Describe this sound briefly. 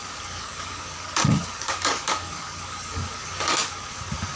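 Hands handling nylon line and materials on a plastic-covered work table.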